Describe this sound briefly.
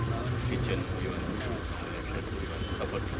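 People talking at a site, with a steady low rumble underneath.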